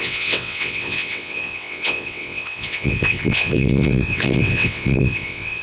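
Level crossing warning alarm sounding, a high tone that rises in quick repeated steps about three times a second, over scattered clicks and knocks and a louder low rumble between about three and five seconds in.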